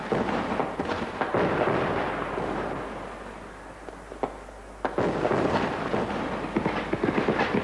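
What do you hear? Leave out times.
Fireworks crackling and popping in dense, rapid volleys.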